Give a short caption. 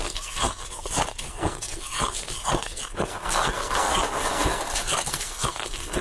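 Crushed ice being bitten and chewed right at a clip-on microphone: a quick, irregular run of sharp cracks and crunches.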